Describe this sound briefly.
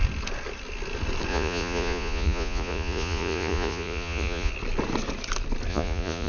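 Mountain bike rattling down a rough downhill trail.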